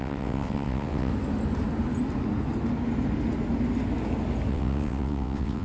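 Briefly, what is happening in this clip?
Road traffic.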